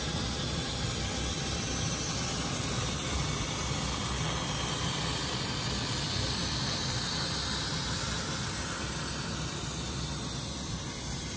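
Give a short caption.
Fiber laser cutting head burning through steel sheet: a steady, loud hiss of assist gas blasting from the nozzle as the beam cuts.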